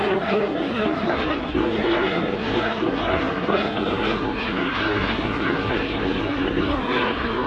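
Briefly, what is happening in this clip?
De Havilland Canada DHC-4 Caribou flying past, its two Pratt & Whitney R-2000 fourteen-cylinder radial engines and propellers running with a steady, even engine note.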